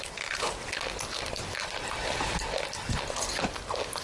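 Close-miked crunching as a person chews a brittle white stick: a quick, irregular run of sharp, crisp cracks.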